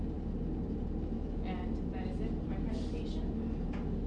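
A steady low rumble of background room noise, with a few brief murmured words about two and three seconds in and a single click just before the end.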